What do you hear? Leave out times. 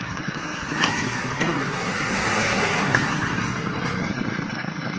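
Motor vehicle engines and road noise running steadily.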